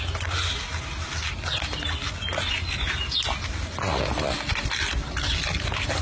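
A pug eating watermelon, its mouth chewing and smacking on the wet fruit in short, irregular clicks, with one louder, longer burst about four seconds in.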